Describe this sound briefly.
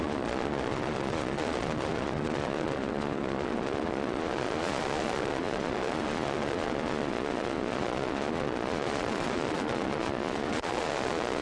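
Blizzard wind blowing steadily across open lake ice and buffeting the microphone, a constant rushing noise.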